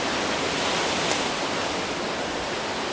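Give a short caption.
Ocean surf breaking on the shore: a steady rush of water that swells now and then.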